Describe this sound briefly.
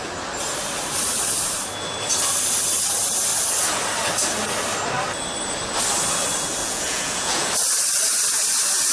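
Car assembly plant noise.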